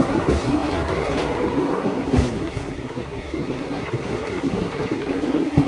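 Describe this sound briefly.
Wheels of a moving railway carriage clattering over the rail joints, a steady clickety-clack over a continuous running rumble, heard from inside the carriage with the windows open. It is the sound of wheels striking the joints of jointed track.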